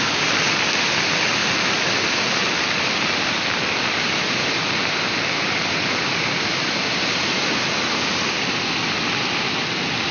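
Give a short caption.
River in flood, its fast, muddy water rushing and churning with a steady, loud rushing noise.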